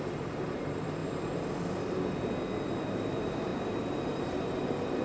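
Interior of a Luas tram running along a street: a steady rolling rumble with a faint whine that rises a little in pitch from about halfway.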